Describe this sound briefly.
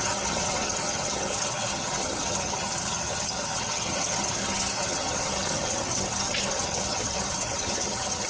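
Batter-coated potato pieces deep-frying in hot oil.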